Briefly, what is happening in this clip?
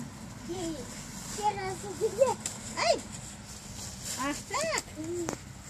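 Young children's voices at play in the snow: short calls, shouts and squeals, scattered through the whole stretch.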